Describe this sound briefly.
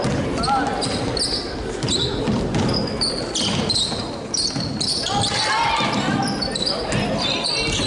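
Live basketball play in a gymnasium: the ball bouncing on the hardwood floor amid players' and spectators' shouting voices, echoing in the hall.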